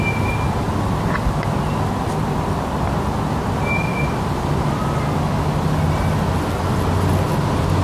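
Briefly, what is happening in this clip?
A bird calling.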